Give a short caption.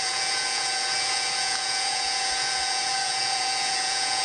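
KitchenAid stand mixer running steadily with its wire whisk attachment, beating cream cheese and butter for frosting: an even motor whine.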